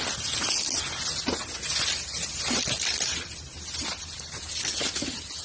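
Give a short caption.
Sumatran elephants tearing up grass with their trunks as they graze: irregular rustling and ripping.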